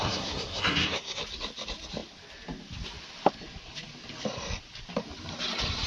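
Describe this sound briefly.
A flat metal scraper scraping and knocking in a shallow cooling tray as thick, hot jaggery is spread and worked. It makes irregular scrapes and sharp ticks.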